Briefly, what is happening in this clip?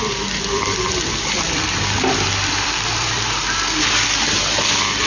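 Minced beef sauce sizzling in a frying pan, stirred and scraped with a wooden spatula.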